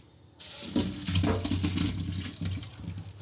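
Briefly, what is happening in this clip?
Hot turmeric water and parboiled potato chunks poured from a pan into a plastic colander in a steel sink, splashing and draining.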